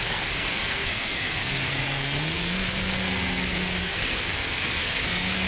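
Steady, even rushing of the Rain Vortex, the large indoor waterfall at Jewel Changi Airport, heard across the indoor forest.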